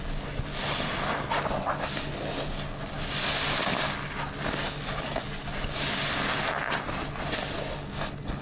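A black car wash sponge full of shampoo being squeezed and released, giving a wet squelching, crackling noise. It swells loudly about halfway through and again near the end.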